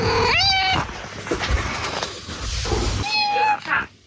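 Domestic cat meowing twice: a short rising meow about half a second in and a second, steadier meow near the end, with some shuffling noise between.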